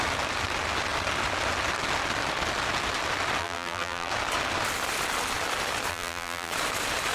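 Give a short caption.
Heavy downpour: a steady hiss of rain on surfaces.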